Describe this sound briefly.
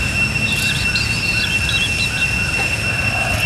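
A steady, unbroken high-pitched insect drone over a wood fire crackling softly.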